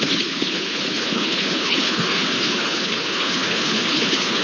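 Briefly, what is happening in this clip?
Steady, even outdoor background hiss on a wildlife webcam's microphone, with no animal calls or other distinct sounds.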